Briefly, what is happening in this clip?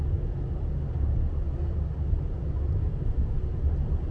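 Tram running along the line, heard from inside the passenger car: a steady, heavy rumble of wheels on rails and running gear.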